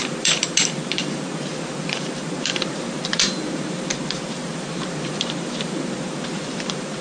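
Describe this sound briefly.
Metal hand tools and sockets clinking and clattering while being sorted out to torque the wheel lug nuts.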